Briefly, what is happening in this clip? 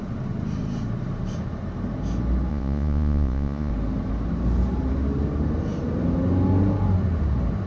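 Car engine and tyre road noise heard from inside the cabin while driving, a steady low rumble.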